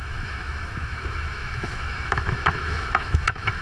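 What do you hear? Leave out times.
Wind rushing over a helmet-mounted action camera during parachute canopy flight, a steady rumble and hiss.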